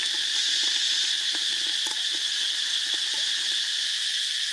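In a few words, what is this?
insects and frogs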